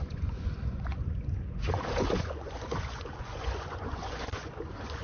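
Hooked rohu thrashing and splashing at the surface of shallow water as it is played on the line, in irregular bursts, the loudest about two seconds in, over a steady low background rumble.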